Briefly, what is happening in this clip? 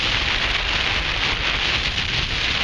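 Wind rushing over a glider-mounted camera's microphone in hang-glider flight: a loud, steady rush.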